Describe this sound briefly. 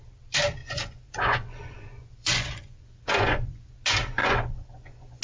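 Small plastic toy bears being set down one by one into floating aluminium-foil boats: a string of light, irregularly spaced taps, about a dozen, each with a short rustle of foil.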